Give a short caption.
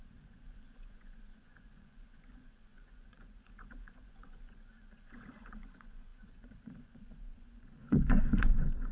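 Sea kayak rolling over in calm water, heard from the bow: gentle lapping and paddle strokes.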